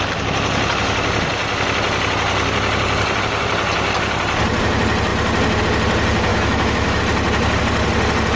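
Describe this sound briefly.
An old tractor engine runs steadily with a quick, even firing beat as the tractor pulls away towing a caravan.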